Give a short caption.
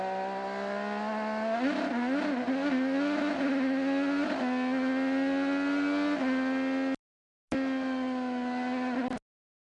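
An IndyCar's twin-turbo V6 engine at speed, heard from the onboard camera on a wet track with slick tyres. Its pitch holds and slowly climbs.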